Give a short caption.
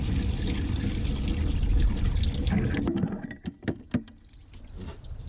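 Orange antifreeze pouring and dripping out of the open water-pump passage down the front of a Dodge 3.5L V6 as the old water pump comes off.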